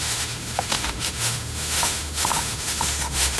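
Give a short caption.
Black plastic bin bag rustling and crinkling as hands work it inside a basket, with irregular sharp crackles throughout.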